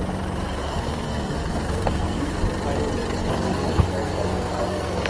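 Low, steady hum of a bass boat's electric trolling motor holding the boat slowly along the shore, with two light knocks about two and a half and three and a half seconds in.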